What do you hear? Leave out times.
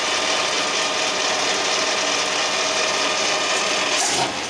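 Colchester Triumph 2000 geared-head centre lathe running in reverse after a screwcutting pass, a steady mechanical whir with gear whine.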